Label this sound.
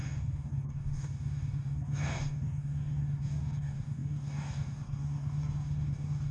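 motorcycle engine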